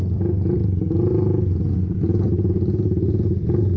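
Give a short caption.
Small motorcycle engine running as the bike rides along at low speed, its pitch rising and falling a little with the throttle.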